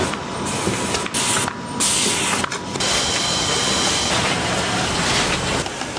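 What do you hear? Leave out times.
Carton-making machinery running: loud, steady mechanical noise with knocks and clatter.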